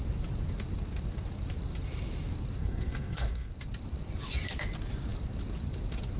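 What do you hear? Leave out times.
Small clicks and taps of hand tools working on an amplifier circuit board during soldering repair.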